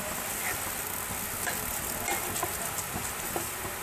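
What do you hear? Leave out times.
A metal spoon clicking and scraping against a nonstick kadai as thick pork masala is stirred, over a faint sizzle from the pan.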